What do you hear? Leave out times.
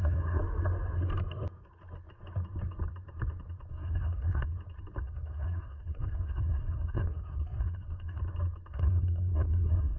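Mountain bike riding over a rough forest singletrack, heard from a bike-mounted camera: a steady low rumble of the trail and air on the microphone, with many small clicks and knocks as the bike rattles over roots and stones.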